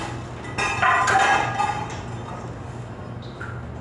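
Ceramic tiles clinking as they are handled, with one louder ringing clink about a second in and fainter knocks after it.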